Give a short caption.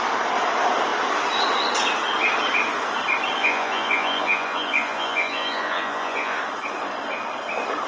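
A passing rail work train's running noise fading away as it recedes.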